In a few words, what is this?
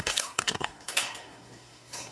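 knocks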